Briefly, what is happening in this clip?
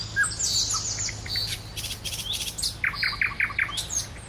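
Small birds chirping and trilling in quick, repeated phrases, several calling over one another.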